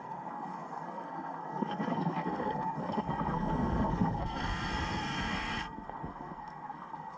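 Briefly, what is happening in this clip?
Underwater sound of scuba regulator breathing.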